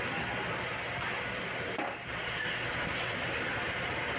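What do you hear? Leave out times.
Drill press running steadily while drilling small metal parts, with a low hum and a hiss. Several sharp metallic clinks come through as parts are handled.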